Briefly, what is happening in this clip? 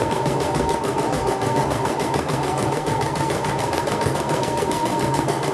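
CNY E960 embroidery machine stitching a design automatically: rapid, even needle strokes over a steady motor whine as the hoop carriage moves the fabric.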